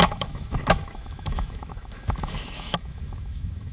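Low rumble of handling noise on a handheld camera's microphone as it is swung around, with a few sharp knocks and clicks, the loudest in the first second.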